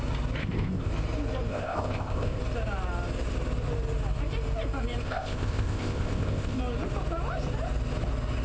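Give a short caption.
Hydraulic excavator's diesel engine running at a steady low rumble, with indistinct voices over it.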